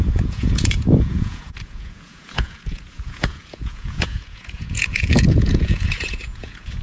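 Hatchet splitting firewood on a wooden chopping block: three sharp knocks about a second apart in the middle, as the hatchet, stuck in a log, is struck down onto the block. Wind buffets the microphone before and after.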